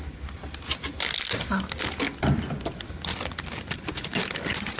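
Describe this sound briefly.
Hand work on a packing machine's cutter blades: irregular metal clicks and knocks, with crinkling of the foil bag film.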